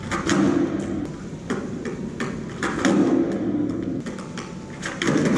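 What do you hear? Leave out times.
Skateboard practising shove-its on concrete: the deck and wheels clack and thud onto the ground in several separate attempts, each hit ringing on in a strong echo.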